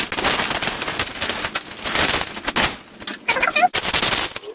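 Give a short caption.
Kraft-faced fiberglass insulation batts and their plastic wrapping being handled, crinkling and rustling in a dense, irregular run of crackles.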